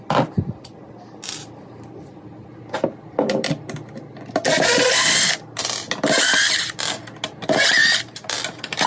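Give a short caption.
Cordless power driver running in repeated short bursts as it backs screws out of the back panel of a Sony wireless subwoofer.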